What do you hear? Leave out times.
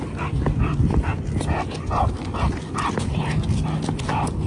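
A dog panting in short, quick, regular breaths, with scattered knocks and rustling from a hand-held phone being carried on a walk.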